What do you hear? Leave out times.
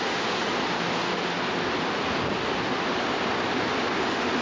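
Steady rushing noise of a rubber-tyred Montreal Metro train moving along the station platform.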